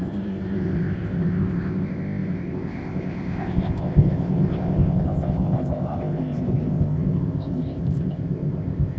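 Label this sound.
car engine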